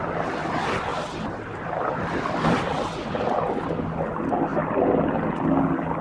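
Distant Bell 412 helicopter in flight, a steady low drone from its rotor and turbines, with gusts of wind buffeting the microphone.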